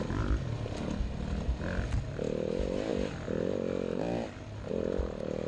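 Yamaha WR250F four-stroke single-cylinder dirt bike engine heard on board, revving up and easing off again and again as the bike rides the trail, its pitch climbing in several runs, the longest near the end, over a low rumble of wind and the bike bouncing.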